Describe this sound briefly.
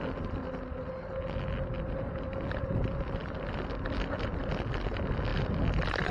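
Bicycle riding over city pavement: steady rumble of wind on the microphone and tyres on the road, with small rattles and a faint steady hum.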